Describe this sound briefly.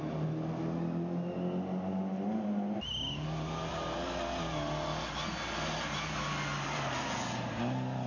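Škoda Favorit rally car engine driven hard, revving up and dropping back over and over through gear changes and corners as it passes. It is loud throughout.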